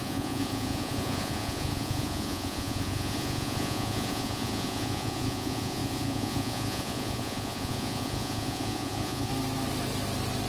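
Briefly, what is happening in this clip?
FIAT 640 tractor's diesel engine running steadily under load as it drives a wheat thresher, with the thresher's drum and fan whirring while straw is fed through. The engine note dips slightly in pitch now and then as the load changes.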